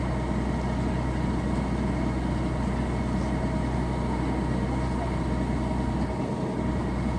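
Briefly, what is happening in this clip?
Kubota DC-70 combine harvester's diesel engine running at a steady speed, an even drone with a constant whine over it.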